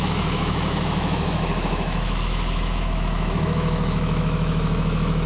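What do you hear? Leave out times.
John Deere 5050D tractor's three-cylinder diesel engine running steadily under load as it drives a rotavator through wet paddy mud.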